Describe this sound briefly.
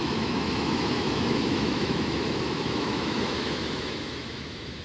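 Sea surf breaking on a sandy shore and washing up the beach.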